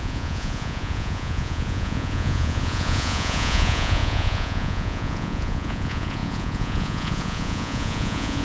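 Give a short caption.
Street traffic on rain-wet roads.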